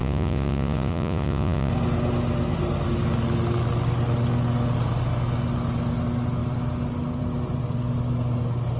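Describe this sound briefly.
Bobcat zero-turn riding mower's engine running steadily at mowing speed with its blades cutting grass, growing louder as the mower draws close.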